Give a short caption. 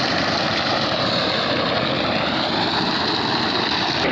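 Loud, steady rush of water gushing from a 4-inch pump discharge pipe and splashing into an earthen irrigation channel.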